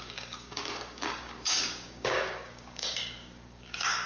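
Close-miked eating of boiled crawfish: shells cracking and being picked apart, and meat being sucked and chewed. It is a string of sharp crackles and smacks, roughly one every half second to a second.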